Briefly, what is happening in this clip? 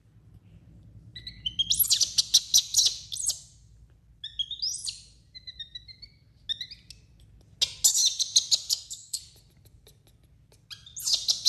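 Newborn baby macaque calling: bouts of rapid, high-pitched squeaky chirps, with short pauses between bouts.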